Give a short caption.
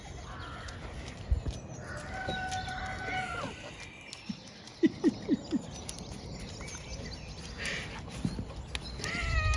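A cat and dogs playing, with animal calls.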